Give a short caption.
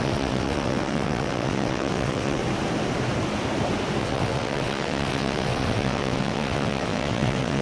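Creek water rushing steadily through a narrow rock gorge, churning white as it pours into a pool below.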